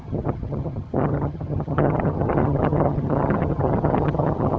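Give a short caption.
Gusty wind buffeting the microphone, rising and falling in rough, irregular blasts.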